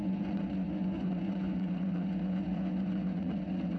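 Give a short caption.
Outboard jet-drive motor on a jon boat running steadily underway.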